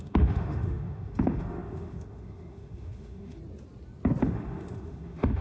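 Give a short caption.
Aerial firework shells bursting overhead: five sharp bangs, each trailing off in a low rumbling echo.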